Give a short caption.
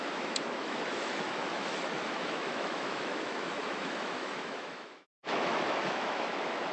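Mountain river rushing over rapids, a steady even roar of water.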